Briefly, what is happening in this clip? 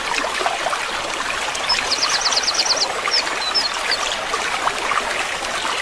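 A brook running steadily, its water babbling and trickling.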